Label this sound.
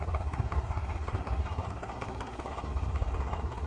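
tractor engine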